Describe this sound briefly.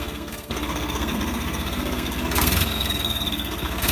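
A tractor engine running with a fast, steady chug, as the chained tractor pulls the stuck one free.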